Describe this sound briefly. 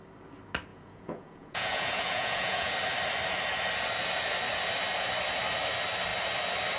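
Handheld hair dryer running steadily with a high whine over its blowing.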